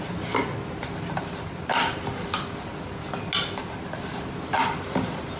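Wooden rolling pin knocking against a plate as dough is rolled out: a handful of sharp, faint clicks at irregular intervals, roughly one a second.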